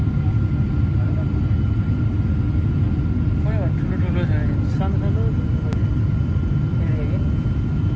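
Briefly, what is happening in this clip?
Airliner cabin noise on the landing approach, heard from a window seat beside the engine: a loud, steady low roar of the jet engines and airflow, with a steady high whine above it. Faint voices come through at times.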